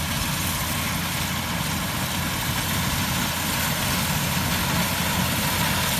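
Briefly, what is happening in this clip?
Kubota DC-70 combine harvester's diesel engine and threshing machinery running steadily while cutting rice.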